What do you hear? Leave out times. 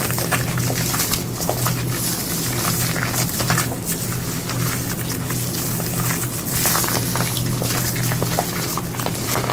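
Hands working foamy hair mousse right up against the microphone: a soft, close crackling and rustling made of many small clicks.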